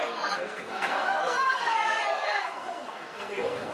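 Several people talking over one another: spectators chatting at the pitchside.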